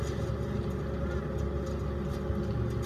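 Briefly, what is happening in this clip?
Truck engine running steadily at idle to power a bucket lift's boom.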